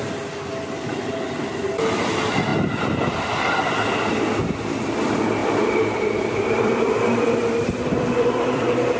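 Yellow Seibu 2000-series electric commuter train running past close by, its wheels rumbling along the rails, with steady tones running through the noise. The sound grows fuller about two seconds in as the near train arrives.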